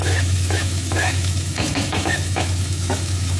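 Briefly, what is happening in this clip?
Chopped onions sizzling as they drop into hot oil and frying garlic in a stainless steel pot, pushed off a plastic cutting board with a knife.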